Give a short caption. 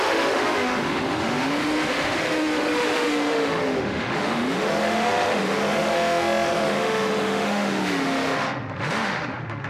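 Drag car engine held at high revs through a burnout.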